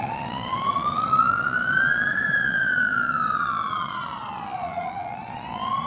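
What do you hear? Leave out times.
Scania fire engine's diesel engine pulling away.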